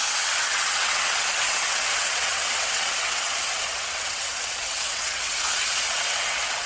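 Pancake batter sizzling in hot butter on a large flat griddle pan (muurinpohjapannu) as it is ladled on: a steady hiss that eases slightly as the batter sets.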